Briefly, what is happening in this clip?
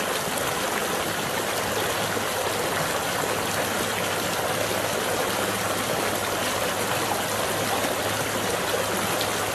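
Water pouring steadily from a lake's outlet pipe and splashing onto the water below, an even, unbroken splashing noise.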